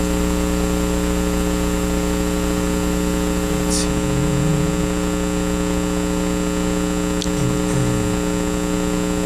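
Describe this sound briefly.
Steady electrical mains hum, with a few faint clicks scattered through it.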